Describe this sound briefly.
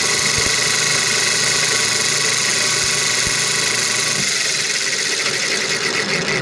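A metal lathe spinning a pair of meshed 3D-printed plastic bevel gears at high speed.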